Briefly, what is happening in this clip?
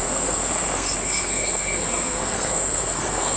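Steady high-pitched drone of insects, with a few faint short chirps scattered through.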